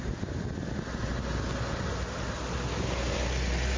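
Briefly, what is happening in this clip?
Wind rushing over the microphone while riding.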